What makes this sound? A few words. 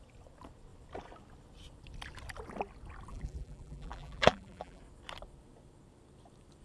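kayak paddle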